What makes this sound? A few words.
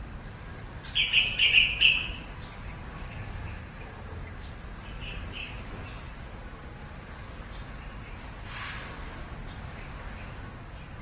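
insect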